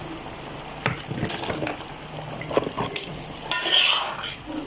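A plastic spatula stirring turkey pieces through a pot of frying tomato stew, with a few scrapes and knocks against the pot over a light sizzle.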